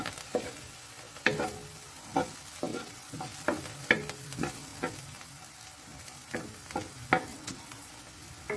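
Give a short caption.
Wooden spatula knocking and scraping against a wok as chopped onion and garlic are stirred, over a steady sizzle of the frying.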